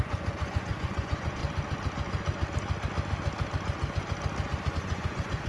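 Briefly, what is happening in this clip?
An engine running steadily at constant speed, with an even, rapid chugging pulse.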